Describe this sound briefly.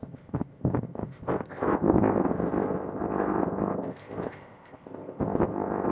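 Wind buffeting the microphone of a phone filming from a moving bicycle, coming in irregular gusts that swell and fade.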